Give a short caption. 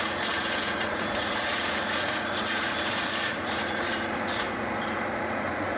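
Candlenut-cracking machine running: a steady motor hum under a dense clatter of nuts being cracked and shells rattling out of the chute.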